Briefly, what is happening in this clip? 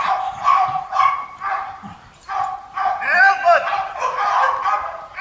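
Police dog in KNPV training barking over and over at a helper in a bite suit, the feigned attack of the exercise: she holds him by barking rather than biting.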